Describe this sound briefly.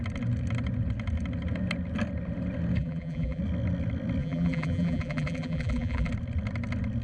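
Wind buffeting and road rumble on a handlebar-mounted camera's microphone while cycling, with scattered clicks and knocks from bumps in the path.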